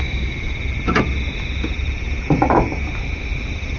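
Crickets chirping steadily in a continuous high trill. A short rising voice sound comes right at the start, and a few faint knocks come about one and two and a half seconds in.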